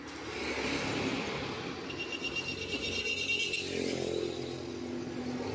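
A motor vehicle running close by, growing louder over the first second and then holding steady, with a thin high whine in the middle.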